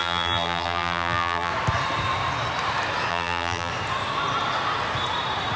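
Indoor volleyball play in a large hall: the ball being struck, with one sharp hit about two seconds in, over a steady murmur of crowd chatter.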